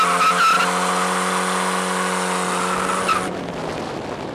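Chevrolet Cavalier Z24's 3.1 V6 held at steady high revs while its front tyres spin and squeal on the asphalt in a burnout. The squeal stops suddenly about three seconds in, and a fainter rushing noise trails off near the end.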